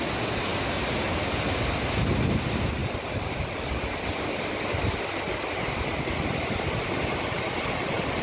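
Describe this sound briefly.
A rocky mountain stream rushing over stones: a steady, even noise.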